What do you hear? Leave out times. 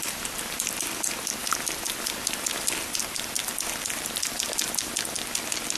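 Siamese kittens nursing on a plush toy squirrel.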